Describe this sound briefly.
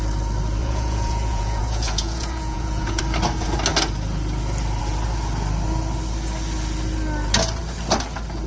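JCB backhoe loader's diesel engine running steadily under load while it digs soil, with several sharp knocks.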